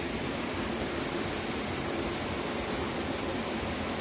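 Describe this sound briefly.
Steady rushing noise like fast-flowing water, even in level throughout.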